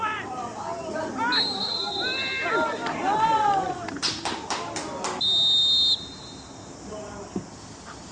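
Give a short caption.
Shouts from footballers on the pitch.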